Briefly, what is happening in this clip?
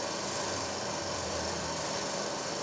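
A steady hum with hiss.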